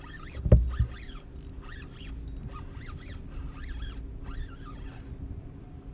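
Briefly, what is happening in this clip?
Wind rumbling on the microphone while a spinning rod is cast and its reel worked.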